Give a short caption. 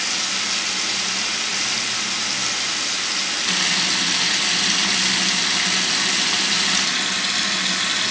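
Tap water running in a steady stream into a bathroom sink and down the drain.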